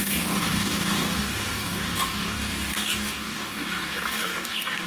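Outdoor background with a steady low hum, a sharp click about three seconds in, and a few faint chicken clucks.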